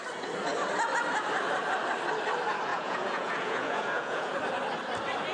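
Theatre audience laughing steadily throughout, a dense crowd laugh.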